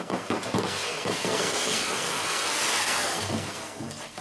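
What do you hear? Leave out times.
Large corrugated cardboard shipping box being opened by hand: flaps rustling with a few knocks.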